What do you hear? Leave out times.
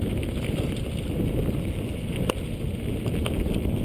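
Mountain bike rolling down a dirt trail: steady wind rumble on a chest-mounted GoPro's microphone mixed with tyre noise on dirt and occasional sharp clicks from the bike.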